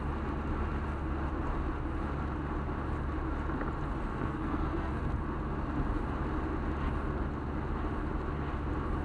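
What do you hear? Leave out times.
Steady road noise heard from inside a moving car: tyres running on wet pavement with a low engine hum.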